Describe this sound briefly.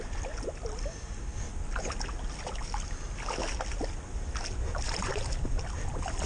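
A hooked brook trout splashing and thrashing at the surface of a shallow stream, with water sloshing and scattered small clicks and taps, as the fish is played close and scooped into a landing net.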